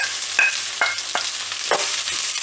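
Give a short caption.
Sliced onions sizzling as they drop into hot oil in a coated kadai. Through the sizzle come about a dozen sharp clinks and knocks, some with a short ring, as the plate and wooden spatula strike the pan.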